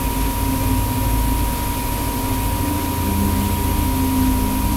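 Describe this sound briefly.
Steady high-pitched tone held at one pitch, over a low hum and hiss: electrical background noise of the recording.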